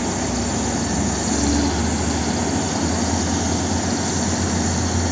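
Diesel engine of a Cat 324D crawler excavator running steadily under hydraulic load as the machine digs and lifts a full bucket of soil, its note rising slightly about one and a half seconds in.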